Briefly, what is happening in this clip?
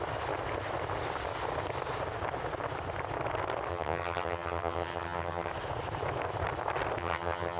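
Steady rush of road and wind noise inside a car's cabin while driving at speed along a highway.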